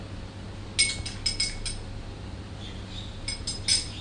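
Metal spoon clinking against a small ceramic bowl: a quick run of ringing clinks about a second in, and another short run near the end.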